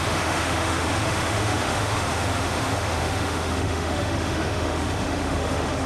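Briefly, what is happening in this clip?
A semi-truck's diesel engine running with a steady low rumble and hum as the rig pulls a heavy multi-axle trailer slowly past.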